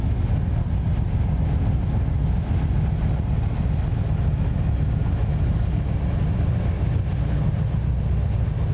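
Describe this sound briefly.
DXC diesel-electric locomotive running steadily while hauling a loaded coal train, heard from inside the cab as a constant deep engine drone.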